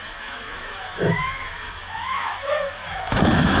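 A child jumping into a shallow river: after a quiet stretch with faint voices, a loud splash breaks in about three seconds in, followed by an excited voice.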